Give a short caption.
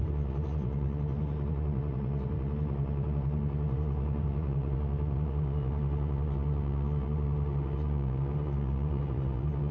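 Karosa C955 Récréo bus heard from inside the cabin while driving: a steady low diesel engine and road drone with a higher steady whine over it.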